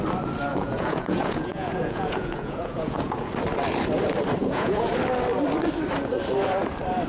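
Indistinct chatter of a group of people talking over one another, with scattered sharp clicks and knocks among it.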